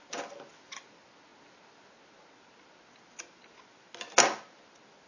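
Scissors snipping off yarn ends: a few light clicks and handling noises, then one sharper snip about four seconds in.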